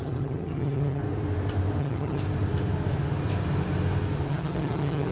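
Steady low mechanical hum with a few faint clicks.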